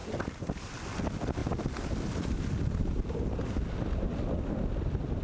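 Wind buffeting the microphone of a camera carried by a skier going downhill, a heavy steady rumble, with skis scraping and rasping over packed, groomed snow.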